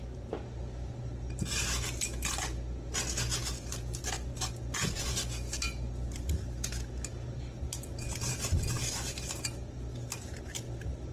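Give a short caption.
A metal spoon scrapes and clinks against a stainless steel bowl of crushed ice, with the ice crunching and rattling, in several short bouts.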